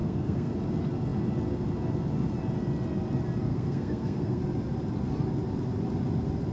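Steady, low cabin noise of a Boeing 767 airliner on approach to landing, heard from a seat over the wing: engines and airflow.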